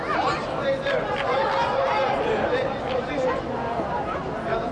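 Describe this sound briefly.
Overlapping voices of spectators and players chattering and calling out.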